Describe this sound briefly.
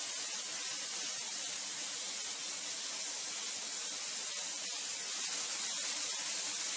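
Airbrush spraying gloss black paint.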